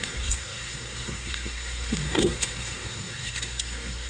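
Small screwdriver tightening the cable-clamp screw on a metal 4-pin CB microphone plug: faint metal scrapes and light clicks, with one louder knock about halfway through.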